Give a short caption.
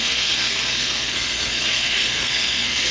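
Food frying in a pan, with a steady sizzle.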